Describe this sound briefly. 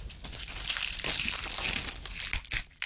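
Close-miked eating sounds: wet chewing and slurping from a bowl held to the lips.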